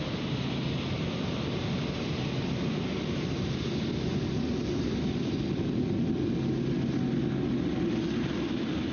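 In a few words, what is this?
jet airliner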